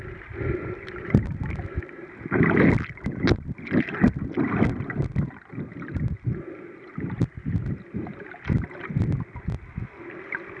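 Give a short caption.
Muffled, irregular water noise picked up by a submerged camera: sloshing and gurgling in uneven surges, with scattered short knocks.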